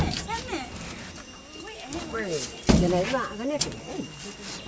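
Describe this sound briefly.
Several people talking and laughing in a language the transcript does not catch, with occasional knocks as people and baskets settle in the back of a pickup truck.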